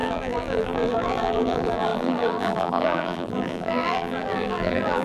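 A group of people chattering, many voices talking over each other at once, with one voice rising loudly right at the end.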